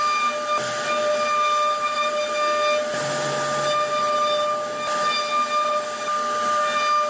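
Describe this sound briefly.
CNC router spindle running with a steady high whine while its bit carves wood, over a hiss of cutting.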